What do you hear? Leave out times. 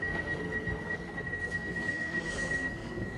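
Train in a station with a steady high-pitched squeal over a low, constant rumble.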